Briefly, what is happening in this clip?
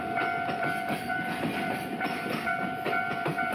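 EF64 electric locomotive pulling a freight train away.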